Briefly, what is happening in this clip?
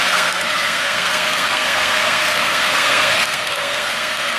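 HO scale model double-stack train rolling past: a steady rapid clicking and rolling rattle of the well cars' small metal wheels on the track, with a thin steady whine underneath.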